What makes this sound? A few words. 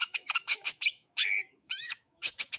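shrike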